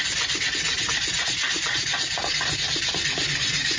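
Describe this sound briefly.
Sandpaper rubbed by hand back and forth over the steel face of a small anvil, a steady rapid scratchy hiss, taking off surface rust.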